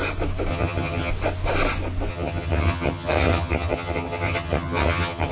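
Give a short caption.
Fountain pen nib with a stiff, fine point writing quickly across lined notebook paper: a constant run of short, irregular scratching strokes as the word is written over and over.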